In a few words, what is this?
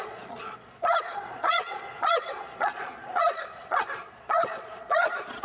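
dog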